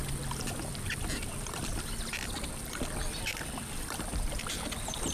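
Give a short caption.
Ambience from a kayak on calm water: small splashes and drips of water with scattered light clicks, and a few birds calling now and then.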